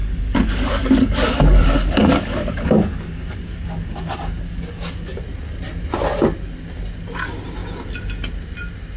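Empty cardboard box handled by hand: cardboard rubbing and scraping for about three seconds, ending in a sharp knock, then one short scrape a few seconds later and a few faint taps.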